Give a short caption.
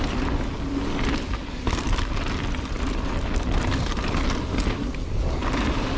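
Mountain bike riding fast down a dirt and gravel trail: steady wind noise on the microphone and tyre roar, with frequent knocks and rattles from the bike over bumps.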